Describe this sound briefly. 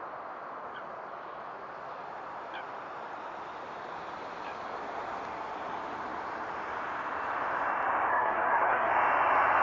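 Large jet airliner's engines at takeoff power.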